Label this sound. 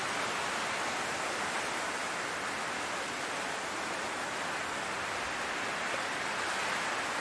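wind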